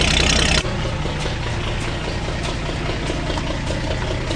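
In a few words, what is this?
truck engine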